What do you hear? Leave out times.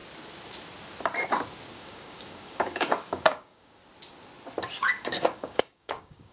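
Claw hammer striking steel nails in pine pallet boards, driving the short nails back out.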